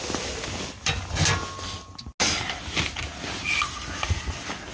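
A fire burning in a small camp wood stove fed with compressed bio bricks: a steady hiss with scattered crackles and clicks, and a couple of louder knocks about a second in.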